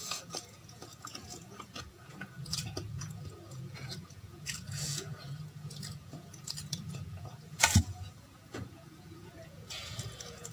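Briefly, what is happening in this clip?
Close-miked chewing and wet mouth sounds, with the soft squelch of rice and curry being mixed by hand on a steel plate. Scattered sharp clicks.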